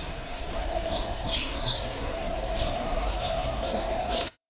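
Caged saffron finches (canário-da-terra) chirping: a rapid run of short, high calls, some sliding down in pitch, over a faint steady hum. The sound cuts off abruptly near the end.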